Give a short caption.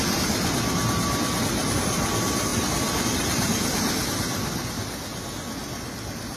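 Helicopter's turbine engine running on the ground.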